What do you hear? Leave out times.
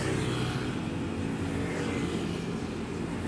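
Two whooshing swells.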